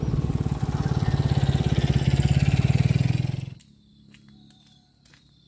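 Small motorcycle-type engine running with an even pulse, rising a little in level, then switched off abruptly nearly four seconds in, leaving faint insect chirps.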